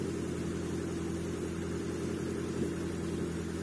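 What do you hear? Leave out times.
Nissan SR20 2.0-litre inline-four engine running steadily on a bare test stand, on its original wiring harness.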